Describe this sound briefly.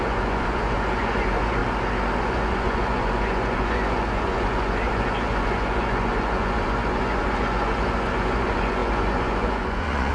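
Fire engine's engine idling steadily, a constant hum with steady tones under it.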